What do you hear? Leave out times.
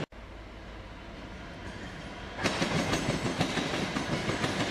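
Freight wagons rolling past at speed: steel wheels clattering over the rail joints in a rapid, steady clickety-clack.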